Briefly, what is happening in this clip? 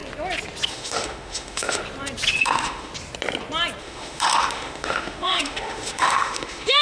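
A pickleball rally.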